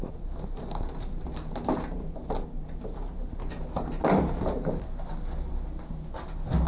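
Small kittens scrabbling over denim jeans: light scratching, rustling and tapping, with one sharp knock about three and a half seconds in.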